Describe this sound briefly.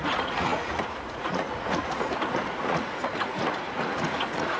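Freight train rolling past close by, its wheels clacking over rail joints with a steady run of clicks and clanks as the wagons rattle; the train carries towed L-series steam locomotives.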